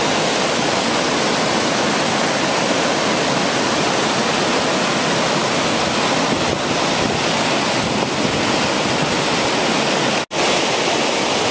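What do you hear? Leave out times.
Yosemite Creek rushing down a granite channel in whitewater rapids, a steady, even noise of water.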